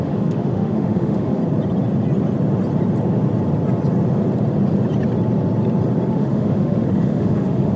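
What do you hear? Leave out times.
Steady rumbling noise of a moving vehicle heard from inside the cabin.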